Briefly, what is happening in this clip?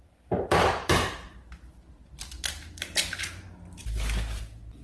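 Eggs being cracked over a ceramic bowl: a few sharp taps and shell cracks with pauses between them.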